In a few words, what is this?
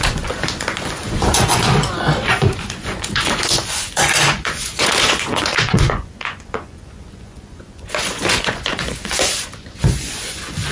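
plastic bag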